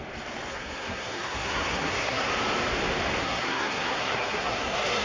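Small waves washing on the shore: a steady hiss of surf that swells about one and a half seconds in, over a low rumble of wind on the microphone.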